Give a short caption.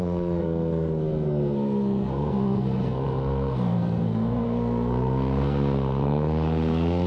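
Dirt bike engine heard from a camera mounted on the bike, its pitch rising and falling over and over as the rider opens and closes the throttle around an ice race track.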